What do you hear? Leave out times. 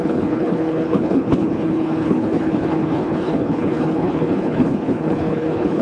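Cabin running noise of a JR 415 series electric train travelling at steady speed: a constant hum with a few steady tones over the rumble of the wheels on the rails, and a few faint clicks from rail joints.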